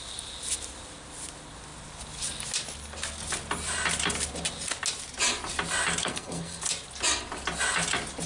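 A 1911 Tangye AA benzoline single-cylinder stationary engine being turned over by hand at the flywheel, catching about two and a half seconds in and then running with a low hum and sharp beats about twice a second.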